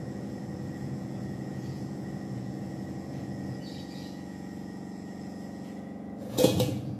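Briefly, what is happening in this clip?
Steady background hum with several held tones, under faint scattered clicks and snaps of fern stems being broken and trimmed with a knife on a wooden cutting board.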